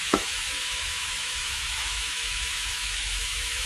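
Steady background hiss with one brief knock about a third of a second in.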